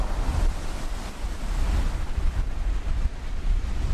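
Strong wind buffeting the microphone in a heavy low rumble, over the wash of surf breaking on a shingle beach.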